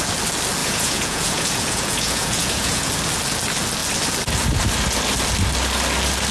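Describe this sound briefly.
Steady rain falling and splashing on pavement and buildings, a dense hiss that shifts in level abruptly a few times.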